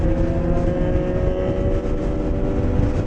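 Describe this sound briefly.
Suzuki GSX-R 750 inline-four engine running at freeway speed, its pitch climbing and falling with the throttle.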